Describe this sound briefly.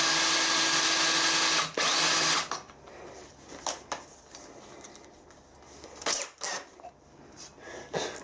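Hand-held electric drill with a new cobalt bit drilling dry into a cast-iron flywheel hub. It runs in bursts.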